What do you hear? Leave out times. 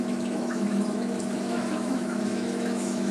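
Reef aquarium's pump and water circulation: a steady hum under an even rush of running water.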